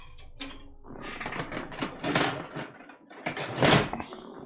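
Plastic model-kit runners (sprues) clattering and rattling against each other as a stack of them is shuffled and set down on a desk, with the loudest clatter about four seconds in.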